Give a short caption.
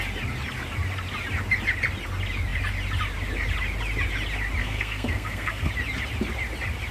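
A large flock of broiler chickens in a shed, calling continuously in a dense chorus of short, overlapping peeps and clucks.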